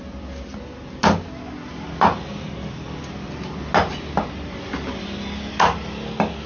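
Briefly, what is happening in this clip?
Heavy fish-cutting blade chopping katla fish steaks on a wooden log block: about nine sharp knocks at uneven spacing, a few much louder than the rest.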